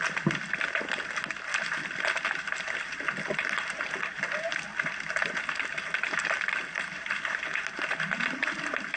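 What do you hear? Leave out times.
Underwater ambience heard through a GoPro housing: a dense, irregular crackle of sharp clicks and snaps over a faint hiss.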